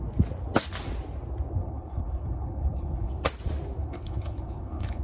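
Two air rifle shots, sharp cracks about two and a half seconds apart, fired at iguanas in the trees.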